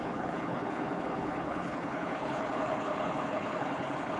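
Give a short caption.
Tree CNC knee mill running a program, its drive motors and belt drives humming steadily as the table feeds along the X axis.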